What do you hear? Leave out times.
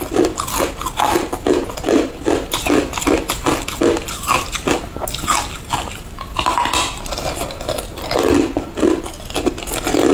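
Hard clear ice being bitten and chewed.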